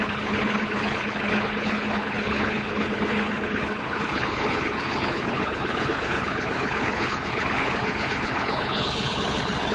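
Fiat 480 tractor's three-cylinder diesel engine running steadily while it drives a tube-well pump, mixed with water rushing from the well's outlet pipe into the channel.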